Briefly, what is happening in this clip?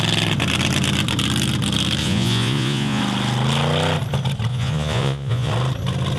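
Formula Offroad hill-climb car's engine revving hard and repeatedly, its pitch climbing and falling as the throttle is worked, with many short sharp cracks among the revs.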